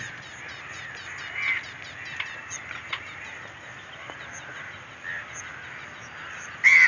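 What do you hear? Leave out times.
Crows cawing in short, scattered calls.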